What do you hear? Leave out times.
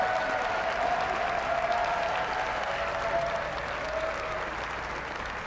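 Audience applauding steadily.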